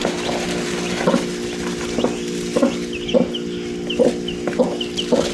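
Broody hen clucking in a string of short, low, grumbling notes, every half second or so, showing she is upset at being disturbed on her eggs. Chicks peep faintly a few times, and a steady low hum runs underneath.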